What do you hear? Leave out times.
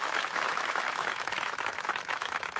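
A large crowd applauding, many hands clapping at once in a dense, loud patter.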